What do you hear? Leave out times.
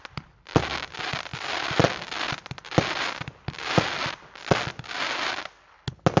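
Fireworks display: after a short lull, a rapid, continuous string of firework bangs with crackling between them.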